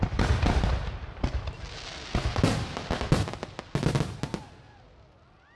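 Aerial fireworks shells bursting in a rapid barrage of sharp bangs, some in quick clusters, dying away about four and a half seconds in.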